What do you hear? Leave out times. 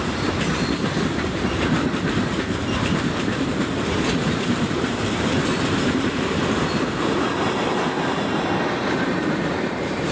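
Freight train of boxcars rolling past at speed, steel wheels clattering on the rails.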